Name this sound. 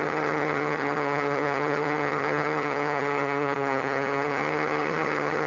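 multirotor drone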